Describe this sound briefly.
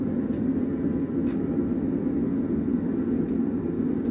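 Hammer striking a flattened chisel held upright in hot horseshoe steel on an anvil, punching a slot, with sharp ringing metallic blows.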